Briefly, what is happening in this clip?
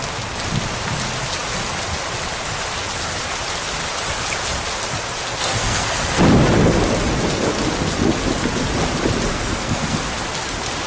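Steady heavy rain.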